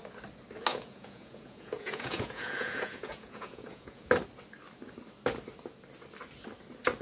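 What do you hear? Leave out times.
Fingers picking and scratching at packing tape on a cardboard toy box, with irregular small clicks, scrapes and crinkles of the packaging.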